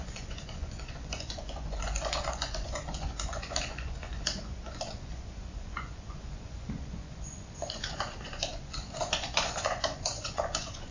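Fingers typing on a laptop keyboard: faint, quick key clicks in two runs, with a pause of a couple of seconds around the middle.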